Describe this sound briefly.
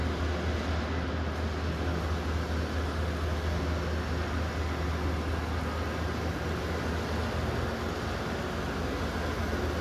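Water flowing and pouring over a soaked silk carpet during a wash, a steady rushing noise, over a constant low machine hum.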